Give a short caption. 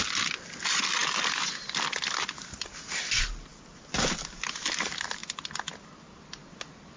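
Irregular crinkly rustling of tent fabric and gear as a person shifts about inside a small tent.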